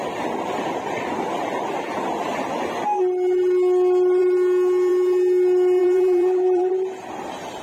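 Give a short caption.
Express train coaches rushing past at speed, with steady wheel-on-rail noise.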